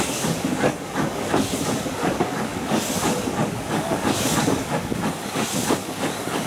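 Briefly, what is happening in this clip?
Steam locomotive pulling away: regular chuffs of exhaust over the rumble of the train, the beats coming quicker as it gathers speed.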